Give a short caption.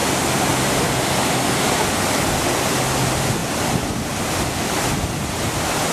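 Water of a tiered cascade fountain pouring over its stepped basins in broad sheets, with jets splashing back down: a loud, steady rush and hiss.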